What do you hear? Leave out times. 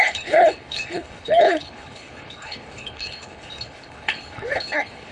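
A hanging baby toy jingles with light chiming rings as a cat bats at it with its paws.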